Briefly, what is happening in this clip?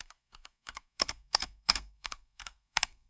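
Typing on a Qeeke CR840 mechanical TKL keyboard fitted with soldered-in Huano Red linear switches: a fast, continuous run of keystroke clacks.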